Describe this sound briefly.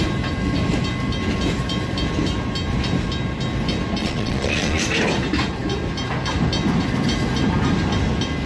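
Empty freight flatcars rolling past, their wheels clattering steadily over the rail joints.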